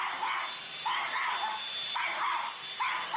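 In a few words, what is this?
dog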